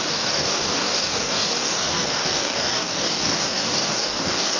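Whitewater of a river waterfall rushing steadily and loudly.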